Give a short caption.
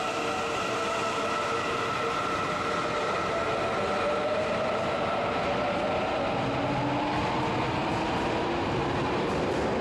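Electric subway train in a station: a steady whine of several tones.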